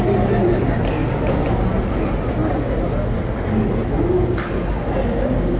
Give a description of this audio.
Place métropole, à la fin passage du petit train touristique, brouhaha de terrasse de bar, travaux.